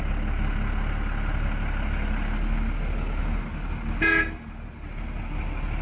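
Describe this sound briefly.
Fire-fighting water tanker truck running steadily, a loud mix of engine and rushing noise.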